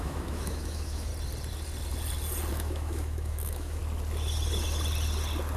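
Sea water washing and trickling against a rocky shore, over a steady low rumble.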